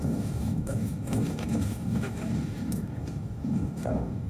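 Hands scooping and crumbling loose potting mix from a stainless steel bowl: soft, irregular rustling and scraping, with one sharper click near the end.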